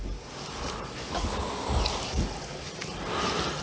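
A hand stirring and pushing down vermiculite soaking in water in a plastic bucket: soft swishing and sloshing, with a couple of low bumps about halfway through.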